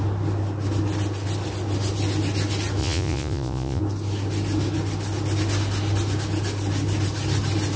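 Paintbrush rubbing back and forth across paper, spreading black paint: a faint, steady scrubbing. A low steady hum runs underneath.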